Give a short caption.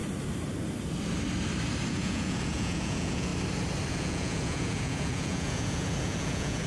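Pressure washer running, its water jet blasting mud off the inside of a pickup truck's wheel well and tyre, over the steady hum of the machine.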